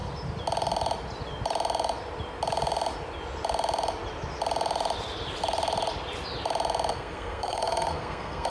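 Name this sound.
crossing bell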